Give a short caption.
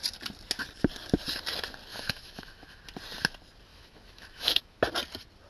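Yu-Gi-Oh! trading cards being flipped and slid against one another in the hands, a string of soft clicks and scrapes.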